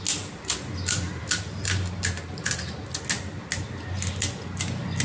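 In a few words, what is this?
puri shell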